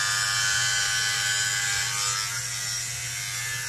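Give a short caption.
Electric hair clippers running continuously, buzzing through very short hair on the scalp.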